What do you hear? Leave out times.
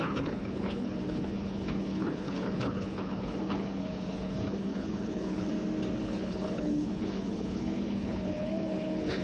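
Tigercat T234B knuckleboom loader's diesel engine running steadily while the boom and grapple work, with a few sharp clanks scattered through as the grapple handles logs.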